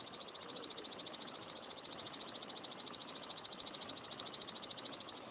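A belalang emas (golden grasshopper) calling: one long, loud, high-pitched buzzing trill of about fifteen pulses a second, stopping abruptly about five seconds in. Under it runs a steady trickle of flowing water.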